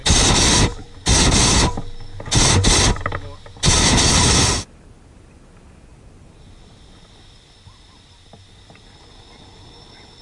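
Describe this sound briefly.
Hot air balloon propane burner fired in a run of short blasts.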